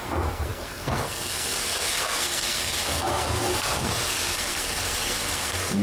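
Beer-battered fish deep-frying in hot oil: a steady crackling sizzle that starts about half a second in, as the battered pieces go into the oil.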